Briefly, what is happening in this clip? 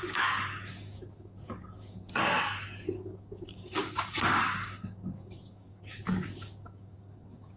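Knife cutting vegetables on a chopping board.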